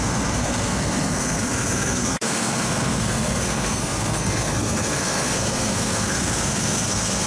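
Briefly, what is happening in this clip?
1980 Jeep's gasoline engine running as the Jeep pulls up over gravel.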